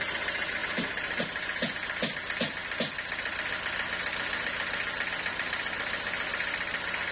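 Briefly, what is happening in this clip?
Large inline diesel engine catching and running steadily.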